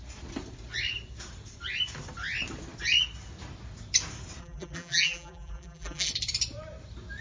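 Small parrots in an aviary calling: a string of short, rising chirps, one every half second to second, with a brief buzzy rattle near the end.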